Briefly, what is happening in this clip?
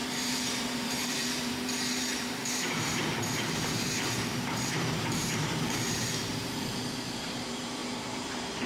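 Motor-driven welding positioner tilting and turning its faceplate under a heavy steel box.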